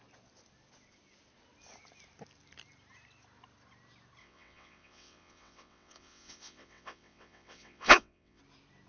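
Welsh springer spaniel panting faintly close to the microphone, then barking loudly twice near the end, about a second apart.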